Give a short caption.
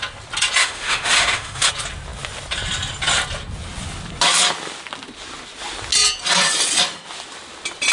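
Metal clinking and clanking as nested chimney pipe sections and a mesh spark arrestor are pulled out of the firebox of a compact camping wood stove.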